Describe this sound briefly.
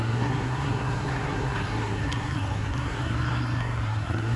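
Four-wheeler (ATV) engine running under way across rough grass.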